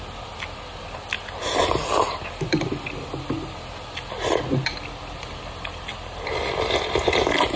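Close-up eating sounds: noodles slurped and chewed, with a few light clicks of chopsticks against a ceramic bowl. Near the end comes a longer slurp as broth is drunk straight from the bowl.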